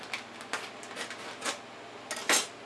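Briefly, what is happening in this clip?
Paper gravy-mix packet crinkling as it is cut open and handled, with light clicks and clinks of utensils on the counter. Irregular sharp crackles.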